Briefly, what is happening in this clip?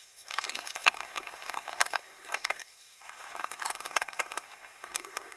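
Scattered light clicks and taps of small plastic and metal RC buggy kit parts and a hex driver being handled while shock absorbers are fitted to the chassis.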